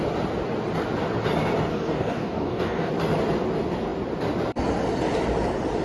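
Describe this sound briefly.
A train rolling on rails.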